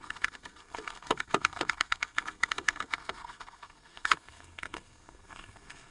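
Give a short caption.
Socket ratchet on an extension bar clicking in quick runs as a 13 mm nut holding the battery retaining bracket is undone, with scattered single clicks and knocks of the tool against the metal.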